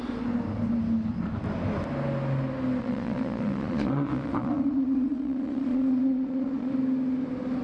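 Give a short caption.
Supercar engine and exhaust.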